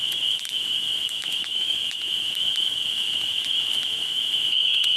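Campfire of dry sticks crackling, with sharp, irregular pops, over a steady high-pitched chorus of night insects.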